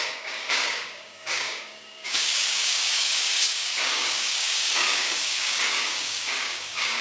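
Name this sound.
steam locomotive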